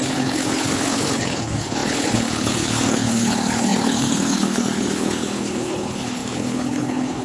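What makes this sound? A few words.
vehicle engine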